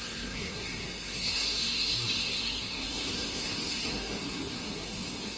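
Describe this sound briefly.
Steady rushing, hissing background noise of a large industrial hall.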